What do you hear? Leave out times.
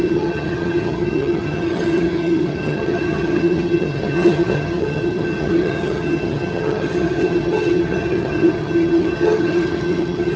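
Freight train of coal hopper cars rolling steadily past a grade crossing, heard from inside a car. A steady tone sits under the even rolling noise.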